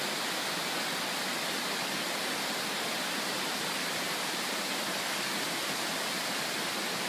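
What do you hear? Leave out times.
Waterfall running high after days of heavy downpours, whitewater pouring over rock ledges: a steady, unbroken rushing hiss.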